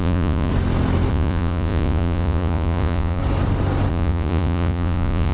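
Motorcycle engine running steadily under load, pulling uphill on a climbing ghat road.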